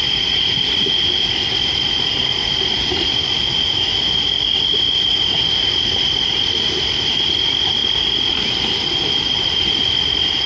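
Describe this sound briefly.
Night insect chorus: a steady, high, continuous trill that never pauses, over a faint low hiss.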